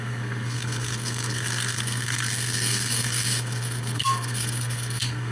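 Teplocom ST-400 voltage stabilizer under power: a steady transformer hum, a harsh hissing buzz for about three seconds, then two sharp relay clicks about a second apart as it switches windings. These are the scary sounds the unit makes while the variac is bringing its supply voltage up.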